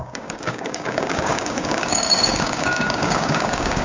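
Dry soy chunks poured from a crinkling plastic bag into a glass bowl: a dense, steady rattle of many small light pieces tumbling onto glass and against each other.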